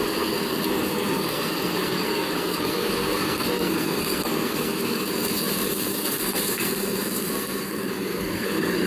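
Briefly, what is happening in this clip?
2011 Jeep Grand Cherokee's 3.6-litre Pentastar V6 running at low speed under light, varying throttle as the vehicle climbs a dirt slope on four-wheel drive, its note shifting a few times.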